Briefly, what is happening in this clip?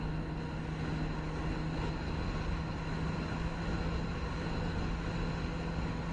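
Yamaha marine engine running at a steady cruising speed, a constant drone, over rushing water and wind noise.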